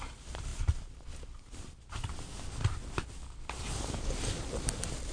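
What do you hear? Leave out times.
Handling noise from a plastic wine-accessory case and its sommelier knife: irregular rustling and light clicks and clinks as the tools are moved and the knife is lifted out.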